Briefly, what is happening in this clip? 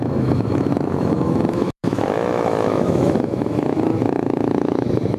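Engines of a group of motorcycles running in traffic.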